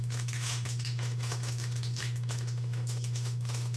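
Foil Pokémon booster pack wrapper crinkling in the hands, with irregular sharp crackles, as the pack is opened and the cards handled.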